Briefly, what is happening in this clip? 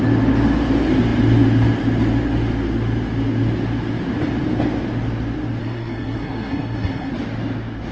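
Diesel train at a station platform, its engine running with a steady low drone.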